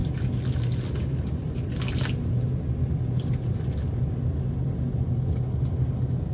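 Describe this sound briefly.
Water poured from a plastic bottle onto the potting soil of a planter of seedlings, splashing and trickling in two spells, with a steady low hum underneath.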